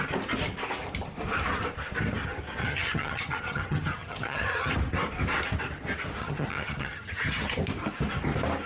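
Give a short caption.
Several husky dogs panting and moving about on a couch, with irregular scuffles and thumps of paws throughout.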